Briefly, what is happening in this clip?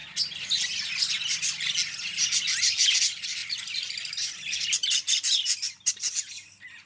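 Budgerigars chattering and chirping continuously.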